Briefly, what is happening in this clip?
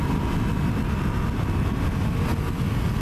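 Yamaha FZ-07's parallel-twin engine running hard under load, its revs rising and falling through the bends, over a heavy rush of wind noise on the microphone.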